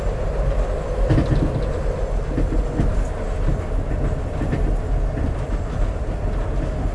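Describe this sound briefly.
A SEPTA Market-Frankford Line train running at speed on the elevated track, heard from inside the car: a steady low rumble of wheels on rail with a droning tone that wavers slightly in pitch, and scattered faint clicks.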